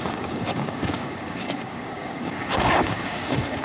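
Two dull thumps about a second apart near the end, the second louder, as a re-covered car seat cushion is turned over and set down on a cloth-covered table; a single click at the start.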